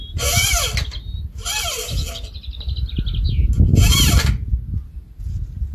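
A bird calls three times in harsh, arching notes, a second or so apart, while a smaller bird trills and whistles high between the first two calls. A low rumble runs underneath.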